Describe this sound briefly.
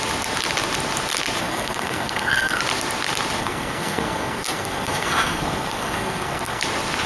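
Thin plastic bag crinkling and crackling in scattered irregular bursts as a kitten moves around inside it.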